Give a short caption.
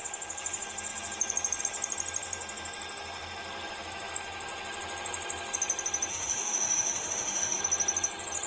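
Twist drill held in a lathe's tailstock boring into a spinning metal crankcase blank, making a steady high-pitched cutting squeal that wavers in pitch over the lathe's running hum.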